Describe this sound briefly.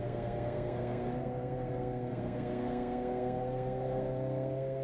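Race car engine heard from inside its stripped, roll-caged cabin, running hard under load.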